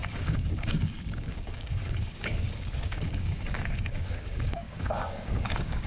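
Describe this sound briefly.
Bicycle ridden down a trail.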